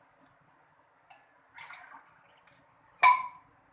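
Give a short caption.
Milk poured from a pitcher into a metal pot, splashing as it runs in, with light clinks of pitcher and pot.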